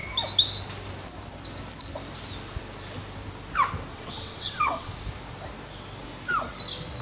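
Songbirds chirping and trilling in the background, with a few short, falling calls about three and a half, four and a half and six and a half seconds in.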